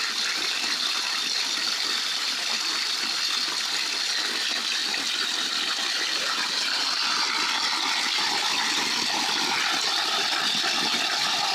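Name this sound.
stream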